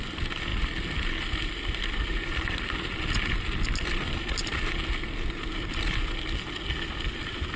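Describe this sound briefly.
Mountain bike rolling fast downhill on a gravel track: steady crunch and rumble of the tyres on the gravel, with wind on the microphone.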